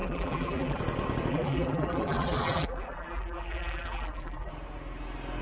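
Vintage two-stroke snowmobile engine running at speed on a trail, with a fast, rough firing pulse and a hiss of wind and snow. It cuts off abruptly a little under halfway through, giving way to a quieter steady engine sound.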